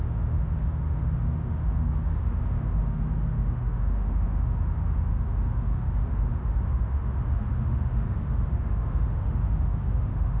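Steady low rumble of background noise, loudest in the bass, with no distinct events.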